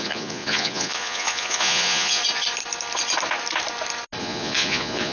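Two wooden spoons stirring a creamy salad in a glass bowl, with many irregular clicks and taps of wood against the glass.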